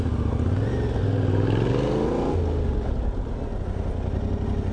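Yamaha Ténéré 700's parallel-twin engine running at low road speed, with wind noise over it; its pitch rises from about a second in, then drops back.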